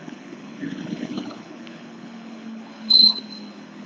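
Chalk scratching and tapping on a blackboard as lines are drawn, then a brief, loud, high-pitched chalk squeak about three seconds in.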